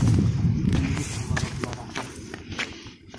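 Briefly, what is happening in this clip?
Footsteps on soil and rustling of ginger leaves as hands move through the plants, with scattered small clicks and crackles.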